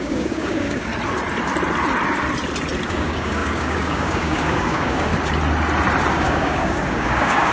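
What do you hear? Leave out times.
A crowd of caged racing pigeons cooing steadily together.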